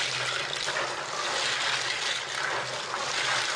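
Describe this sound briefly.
Tap water pouring into a tub of snails while hands scrub and stir the shells through the water: a steady splashing and sloshing as the snails are washed.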